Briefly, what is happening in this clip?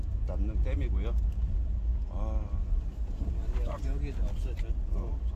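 Vehicle driving along an unpaved dirt road: a steady low rumble of engine and tyres.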